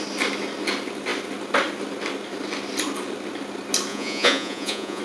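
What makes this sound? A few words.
chewing chips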